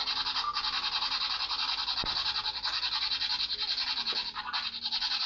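Choppy, rapidly fluttering radio static, typical of a spirit box sweeping through stations, with one sharp click about two seconds in.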